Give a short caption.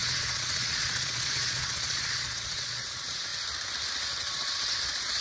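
HO scale model train running on track: a steady mechanical whirr of the motor and gears.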